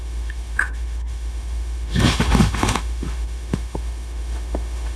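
Fabric rustling as cushions and blanket shift, a short crackly rustle about two seconds in lasting under a second, with a few soft clicks around it over a low steady hum.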